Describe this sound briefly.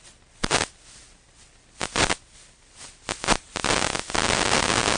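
A few sharp clicks.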